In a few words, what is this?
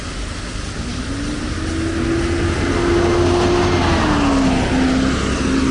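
car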